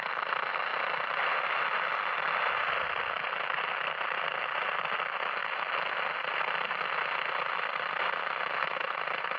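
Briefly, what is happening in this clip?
Transistor radio under repair giving a steady static hiss from its speaker.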